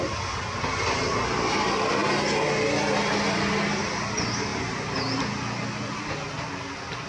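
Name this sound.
vehicle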